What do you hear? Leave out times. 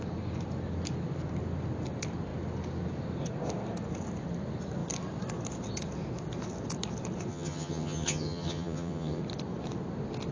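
Cat gnawing on a plastic clothes peg: scattered small clicks of teeth on plastic over a low steady background hum.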